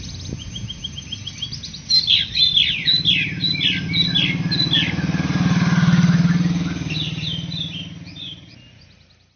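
Small caged parrots chirping in runs of rapid, sharp high calls, starting about one and a half seconds in, with a few more near the end. A motorcycle engine passes close by, loudest around five and a half to six and a half seconds in, then fading away.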